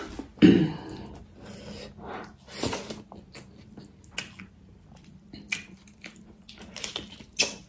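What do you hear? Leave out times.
Close-miked wet chewing and lip-smacking from eating sticky, gelatinous pork trotter with rice by hand: irregular moist clicks and smacks, a few of them sharper and louder.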